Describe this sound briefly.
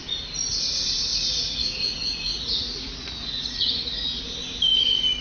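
Small birds chirping and twittering, many short high calls overlapping throughout.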